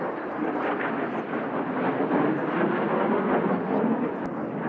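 F-16 jet engine noise from a fighter flying past, a steady rushing rumble that grows a little louder.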